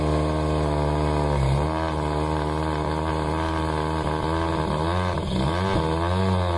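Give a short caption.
An engine running at a steady pitch.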